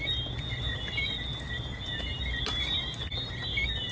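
Night chorus of insects: steady high-pitched trilling with short chirps repeating over it, above a low rumble. A single sharp click comes about two and a half seconds in.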